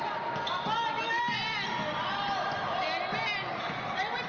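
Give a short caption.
Indoor basketball game sounds echoing in a gym: a ball bouncing on the hardwood court, sneakers squeaking in short gliding squeals, and players and spectators calling out.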